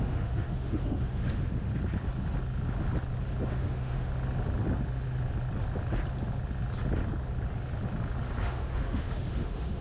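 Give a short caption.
Strong sea wind buffeting the microphone, a steady rumble and hiss, with a couple of small handling clicks.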